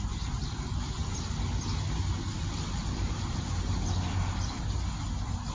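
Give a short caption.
Outdoor fountain's water jets splashing steadily over a constant low rumble.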